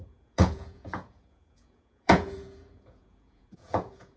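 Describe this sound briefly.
A meat cleaver chopping through raw lamb ribs on a wooden cutting board.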